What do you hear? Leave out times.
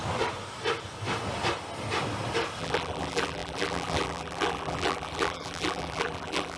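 Steam locomotive working hard.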